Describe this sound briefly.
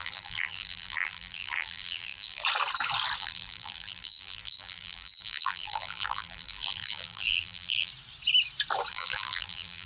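Wetland birds calling and singing: a dense run of short high chirps and trills.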